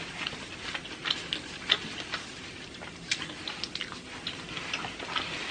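A person chewing food close to the microphone: faint, irregular wet mouth clicks and smacks.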